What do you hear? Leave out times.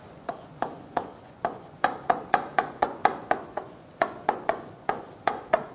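Marker pen writing on a whiteboard.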